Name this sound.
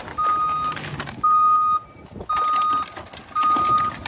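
garbage truck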